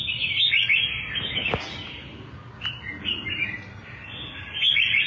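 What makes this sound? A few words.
bulbul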